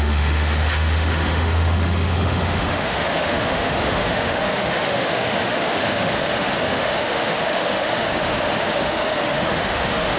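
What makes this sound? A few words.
fountain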